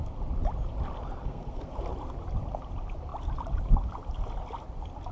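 Shallow water lapping and sloshing around wooden dock pilings over a low rumble, with a single knock about three and a half seconds in.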